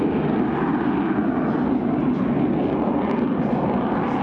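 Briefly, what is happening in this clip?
Jet noise from a Lockheed F-104 Starfighter's J79 turbojet as it flies past in a display. It is loud and steady.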